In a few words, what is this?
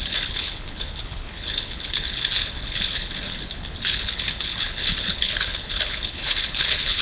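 plastic bag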